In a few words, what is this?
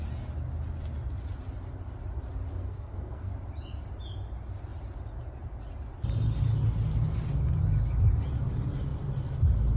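outdoor ambience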